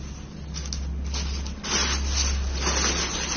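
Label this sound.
plastic bag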